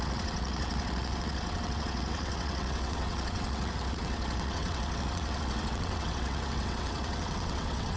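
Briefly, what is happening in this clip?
Off-road buggy engine running steadily at idle, heard close up from the roll cage.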